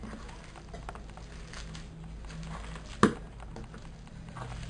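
Hands kneading mashed plantain and cheese on a plate: soft, faint squishing and light taps over a low steady hum, with one sharp knock about three seconds in, louder than anything else.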